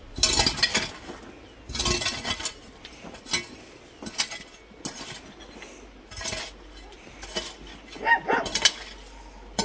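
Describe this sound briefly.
Dishes and utensils being handled.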